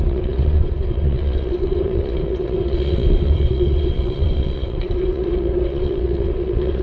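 Wind and road rumble on a bicycle-mounted GoPro Hero 7 muffled by a foam wind cover while riding, with a steady low hum throughout.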